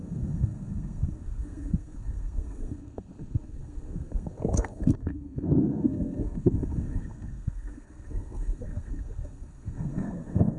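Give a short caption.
Underwater sound picked up by an action camera submerged in a lake: muffled, low rumbling and gurgling of water moving around the camera and swimmers' strokes, with a few sharp clicks.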